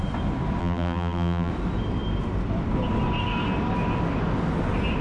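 Fire truck's diesel engine running with a steady low rumble, while its reversing alarm beeps about once a second, then stops about two and a half seconds in.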